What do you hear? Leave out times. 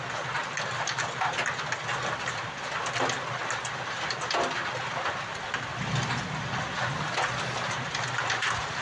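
Steady rain with frequent sharp, irregular drips and drop taps close by. A faint low hum swells and fades underneath now and then.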